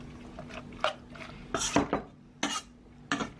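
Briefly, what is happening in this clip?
Metal spoon clinking and scraping against the inside of a pot while stirring marinated chicken and onions.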